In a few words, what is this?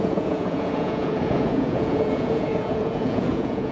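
freight train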